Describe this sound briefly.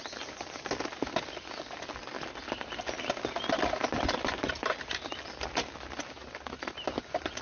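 Close rustling and irregular small clicks and taps of fishing tackle and clothing being handled, coming in three busier spells.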